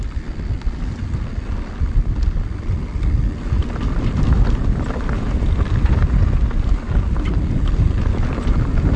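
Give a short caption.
Wind buffeting a GoPro action camera's microphone as a mountain bike rides fast along a dirt singletrack, with tyre noise and small rattles on the loose surface.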